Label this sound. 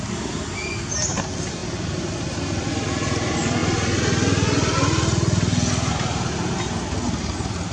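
road traffic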